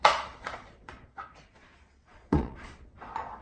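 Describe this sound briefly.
A few light knocks and taps as a cardboard milk carton is handled.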